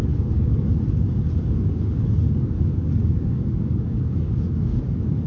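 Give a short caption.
Steady low rumble heard from inside the cabin of a Boeing 737-800 taxiing: its CFM56-7B jet engines running at low power and the airliner rolling along the taxiway.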